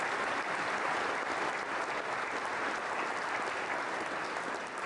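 Large audience applauding, many hands clapping in a dense, steady patter that eases off slowly near the end.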